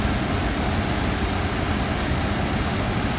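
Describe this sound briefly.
Steady low rumble and rush of air: the background noise of a Boeing 747 flight deck on the ground before departure, unchanging throughout.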